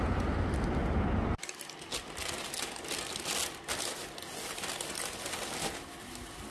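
A steady low rumble cuts off suddenly about a second in, followed by irregular crinkling and rustling with small clicks, as of something being handled and crumpled.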